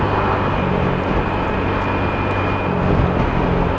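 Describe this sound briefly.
Motor scooter engine running steadily while riding along a road, with wind and road noise; its low hum shifts in pitch a few times with the throttle.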